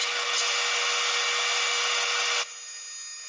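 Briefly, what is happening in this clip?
AC TIG welding arc on aluminum plate from a PrimeWeld TIG 325X, a steady electric buzz whose tone shifts abruptly several times.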